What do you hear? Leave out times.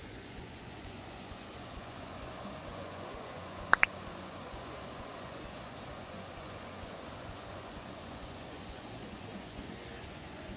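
Steady rush of water from river rapids.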